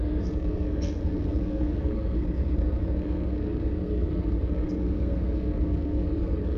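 A motor running with a steady low hum that does not change, with a couple of faint small ticks over it.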